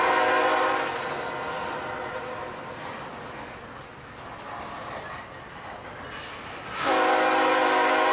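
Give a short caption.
Locomotive air horn of an approaching Canadian Pacific train sounding the grade-crossing signal: two long blasts, a short one.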